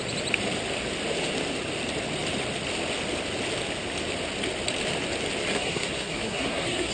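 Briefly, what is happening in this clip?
Steady rushing of a river flowing, with a few faint clicks over it.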